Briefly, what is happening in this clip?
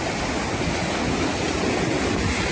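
Surf breaking on a rocky shore with wind buffeting the microphone, a steady rushing noise.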